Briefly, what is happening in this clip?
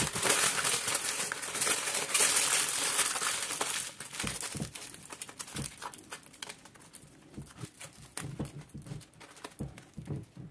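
Aluminium foil crinkling and crackling loudly as a sheet is crumpled, wrapped and pressed around a metal lever door handle.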